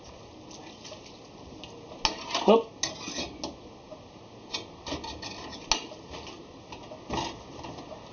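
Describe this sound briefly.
A metal utensil stirring quills in liquid dye in an enamel saucepan, clinking and scraping against the pan. The strokes are scattered.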